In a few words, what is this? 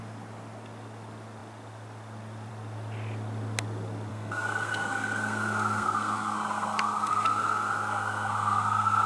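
siren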